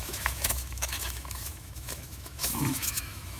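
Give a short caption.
Handling noise from a phone microphone rubbing against a jacket.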